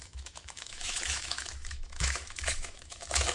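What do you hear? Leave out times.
Clear plastic wrapper crinkling and tearing as it is pulled off a sealed pack of trading cards by hand, in bursts.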